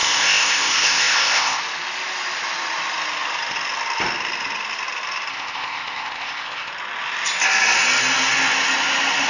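Electric angle grinder grinding into a metal trailer frame, throwing sparks, for about two and a half seconds. It then spins free off the work with a steady motor whine. About seven seconds in it bites into the metal again, and near the end it eases off once more.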